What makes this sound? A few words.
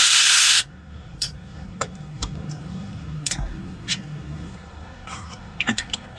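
power tool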